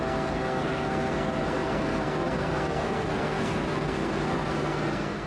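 Steady hum of powered industrial machinery: several constant tones over a low rumble and a hiss, fading out right at the end.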